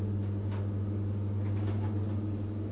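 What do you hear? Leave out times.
Schindler hydraulic elevator car travelling, with a steady low hum from the drive and faint clicks and rattles of the car.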